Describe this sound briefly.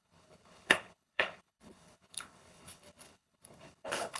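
Kitchen knife chopping green chillies on a plastic cutting board.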